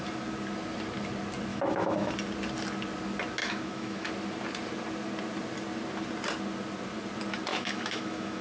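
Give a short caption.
Scattered clicks and knocks from a laser toner cartridge being handled and turned over.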